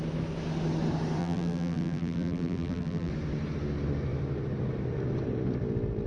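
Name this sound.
scooter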